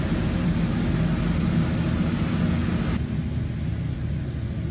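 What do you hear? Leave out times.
Compressed-air paint spray guns hissing over a steady low machinery hum in a spray-painting booth.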